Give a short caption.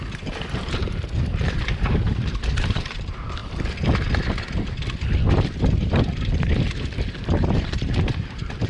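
Downhill mountain bike descending a dry dirt trail at speed: tyres crunching over dirt and ruts, with constant rattling and knocking from the bike over bumps. Wind buffets the body-mounted camera's microphone as a heavy rumble underneath.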